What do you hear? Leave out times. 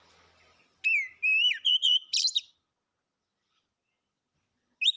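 Oriental magpie-robin (kacer) singing loud, varied phrases of whistled and gliding notes mixed with quick chirps. It sings in several bursts.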